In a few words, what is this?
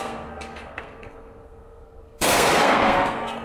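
pistol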